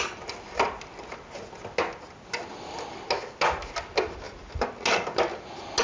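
Hard plastic parts of a vintage Mattel Snake Mountain playset clicking and knocking as a hand works at a small door that won't open. The clicks come irregularly, about two a second.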